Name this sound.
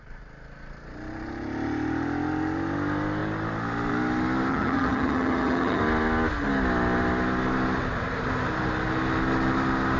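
motorcycle engine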